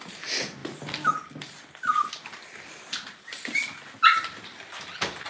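Cavalier King Charles spaniel puppies whimpering: about five short, high squeaks that rise and fall in pitch, the loudest about four seconds in, over rustling and a few knocks.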